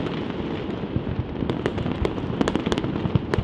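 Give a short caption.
A fireworks display bursting and crackling in rapid, dense succession over a constant rumble.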